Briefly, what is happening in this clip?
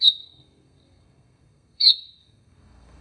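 Sooty-headed bulbul calling.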